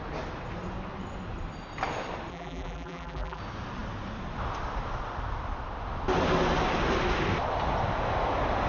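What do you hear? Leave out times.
Road traffic noise: cars and buses running past in heavy street traffic, with a deep steady rumble.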